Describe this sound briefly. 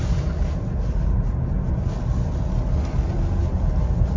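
Steady low rumble of a 2023 Chevrolet Blazer RS driving at about 15 mph, heard from inside the cabin: engine and tyre noise, with a few faint ticks.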